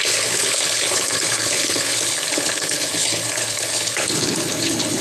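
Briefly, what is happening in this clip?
Hot oil sizzling and crackling as blended onion-tomato puree is poured into it over browned ginger-garlic paste and whole spices.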